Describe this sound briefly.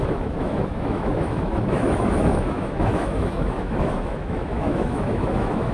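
Wind on the microphone of a handlebar-mounted action camera on a moving bicycle, over a steady rumble from the tyres and the road. The noise stays at an even level throughout.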